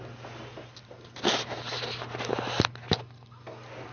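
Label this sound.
handling noise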